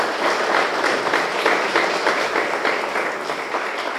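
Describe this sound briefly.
Audience applauding: a dense, steady patter of many hands clapping.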